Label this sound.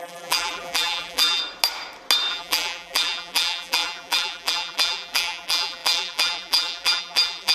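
hammer on anvil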